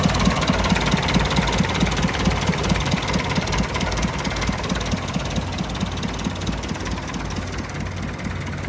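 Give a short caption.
Massey Ferguson 185 tractor's Perkins four-cylinder diesel idling with a steady rapid diesel knock.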